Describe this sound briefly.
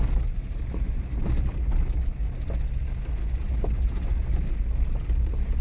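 Car driving along a road, a steady low rumble of engine and tyres, with a few faint knocks from the road.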